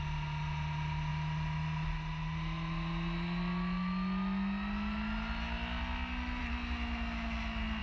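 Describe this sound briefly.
Honda sport bike engine running at track speed.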